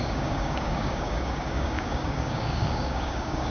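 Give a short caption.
Steady outdoor background noise: a low rumble with a few faint ticks and short faint high tones, and no bang from the bird-scaring cannon.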